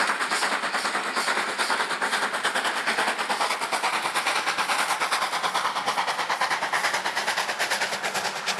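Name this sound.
steam locomotive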